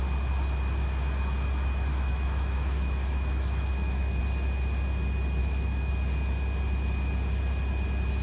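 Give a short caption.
Interior drone of a bus's Cummins ISBe 6.7 straight-six diesel cruising at a steady speed, with road noise and a steady high whine over the low engine note. Light ticks and rattles now and then, and no change in engine pitch.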